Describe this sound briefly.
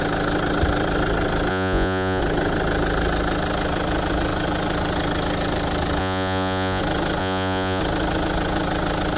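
A 2008 Daewoo Winstorm's VCDi 16-valve diesel engine idling steadily with a diesel knock, heard close up in the open engine bay.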